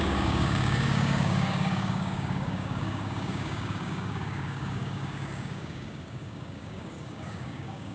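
A motor vehicle's engine passing close on the road, loudest about half a second in, then fading away into steady background traffic noise.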